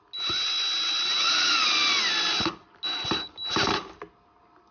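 Cordless drill/driver driving a coarse-thread self-tapping screw into a softwood bee box joint: the motor whirs steadily for about two seconds, its pitch sagging as the screw bites, then a few sharp clicks as it stops.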